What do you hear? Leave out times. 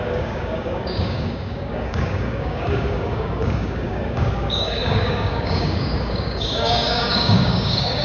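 A basketball being dribbled on a hardwood gym court during a game, with indistinct shouts and chatter from players and spectators echoing around the large gymnasium.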